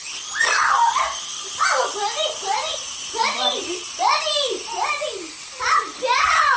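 Children shouting and shrieking excitedly, high-pitched calls that swoop up and down one after another without clear words.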